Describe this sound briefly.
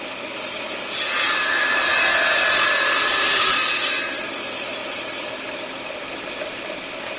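Table saw running steadily, its blade cutting four narrow 3/8-inch wooden strips one after another.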